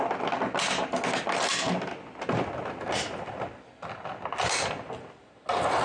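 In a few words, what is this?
plastic packaging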